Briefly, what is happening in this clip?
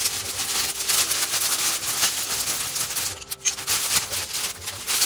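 Clear plastic compression bag crinkling and crackling in a dense run as clothes are stuffed into it and pressed down to compress them.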